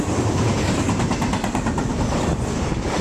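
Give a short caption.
Double-stack container train's well cars rolling past at close range: the loud, steady rolling noise of steel wheels on the rails.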